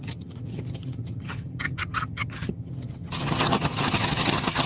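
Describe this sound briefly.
Philippine peso banknotes riffled and flicked through by hand while counted, a rapid crackle of bills snapping past the fingers.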